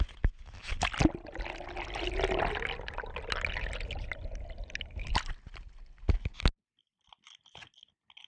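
Lake water gurgling and sloshing against a small action camera as it goes under the surface, with a few sharp knocks on the housing. The sound cuts off suddenly about three-quarters of the way in.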